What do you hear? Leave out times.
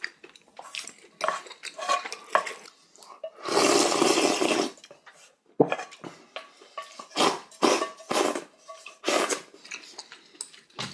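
Close-up eating sounds of pork-bone soup and radish kimchi.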